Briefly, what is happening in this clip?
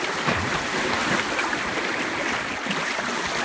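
Sea surf washing onto a beach.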